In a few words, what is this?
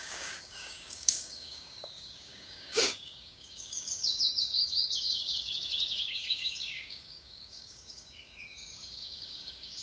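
bird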